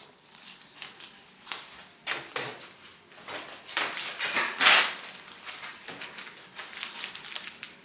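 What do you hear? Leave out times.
Rustling and crinkling as a wooden chopping board is slid out of a cotton bag and its plastic wrap is peeled off.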